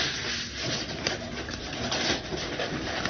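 Baseball cards being flipped through by hand, one card sliding off the stack after another: a quiet, papery rustle of card stock rubbing and light flicks as the cards come off.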